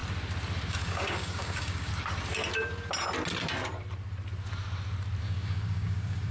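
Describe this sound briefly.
Delivery truck's engine running steadily with a low drone, with several clunks and rattles over it.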